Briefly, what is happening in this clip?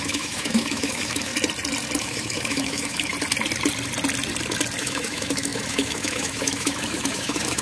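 Water pouring steadily into a koi pond from an inlet pipe, splashing and churning at the surface.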